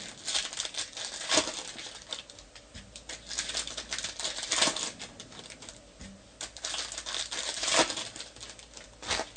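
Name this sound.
card pack wrapper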